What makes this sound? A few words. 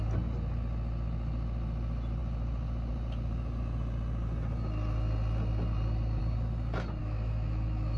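backhoe engine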